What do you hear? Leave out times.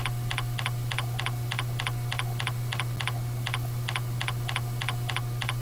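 Computer keyboard typing.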